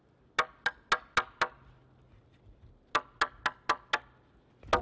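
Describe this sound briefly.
Cross-batoning with a bushcraft knife.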